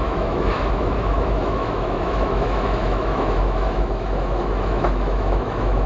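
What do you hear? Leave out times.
Toronto subway train running through a tunnel: a steady rumble of wheels on rail.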